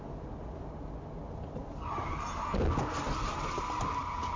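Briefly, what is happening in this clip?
Car road noise from a dashcam.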